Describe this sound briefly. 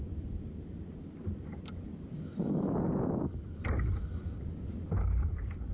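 Water splashing and sloshing against a kayak's hull.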